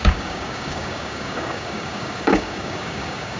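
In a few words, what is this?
knock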